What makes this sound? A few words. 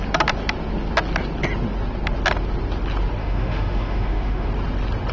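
aircraft noise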